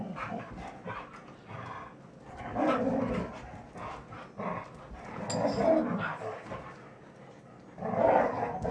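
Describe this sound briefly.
Standard poodles play-wrestling, growling in three louder stretches, with panting and scuffling in between.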